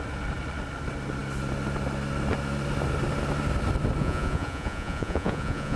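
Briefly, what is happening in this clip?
Honda CB1000R's inline-four engine running at a steady highway cruise under heavy wind rush on the microphone.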